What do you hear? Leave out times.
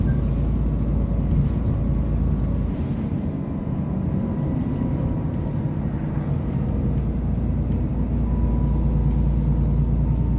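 A London bus's diesel engine and drivetrain heard from inside the saloon while the bus is under way, a steady drone with road noise.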